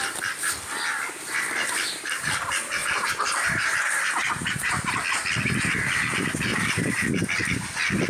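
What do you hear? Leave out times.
Small flock of domestic ducks quacking, many calls overlapping.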